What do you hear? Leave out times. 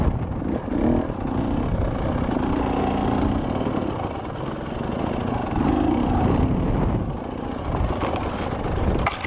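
Enduro motorcycle engine running as the bike is ridden down a rough dirt trail, heard close up from the bike itself, loud and continuous with its note and level changing as the rider works the throttle.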